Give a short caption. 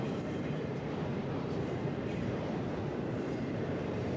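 Double-stack intermodal freight cars rolling past at close range: a loud, steady rumble of steel wheels on the rails that does not let up.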